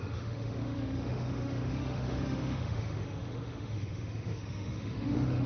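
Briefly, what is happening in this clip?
ATV engine running while being ridden.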